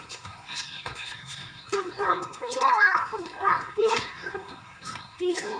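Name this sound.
voices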